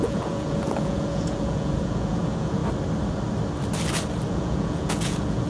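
Steady low mechanical hum of room background, like a fan or air conditioner running. Brief soft rustles or scuffs come about three and a half seconds in and again about five seconds in, from the cats playing with a small toy on the carpet.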